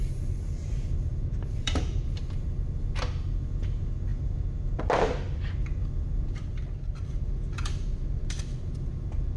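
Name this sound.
air wrench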